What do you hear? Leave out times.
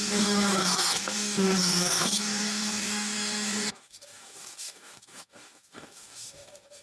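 Dremel rotary tool running with a steady whine while cutting holes in the top of an aluminium drink can.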